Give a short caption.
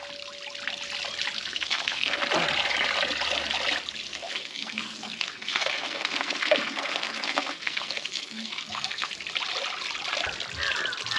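Water from a tap running and splashing into a metal bowl of raw beef pieces as they are rinsed and turned over by hand.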